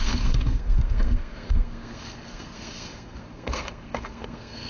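A few dull knocks and small clicks of hands and tools working under a car. The two loudest knocks fall within the first two seconds, then only quieter scattered clicks over a faint steady hum.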